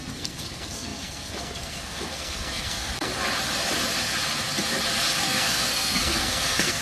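Onions and capsicum sizzling in hot oil in a steel wok as tomato sauce is stirred in, with small scrapes of a metal ladle against the pan. The sizzle grows louder from about halfway.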